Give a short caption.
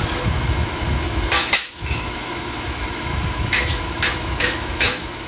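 Sharp metal clanks and knocks as steel exhaust tubing is handled and set into a hydraulic pipe bender, heard over a steady motor hum.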